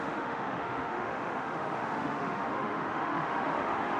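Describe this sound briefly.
Road traffic passing: a steady rush of vehicle noise that swells and eases a couple of times as traffic goes by.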